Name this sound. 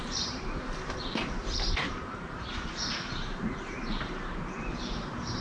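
bird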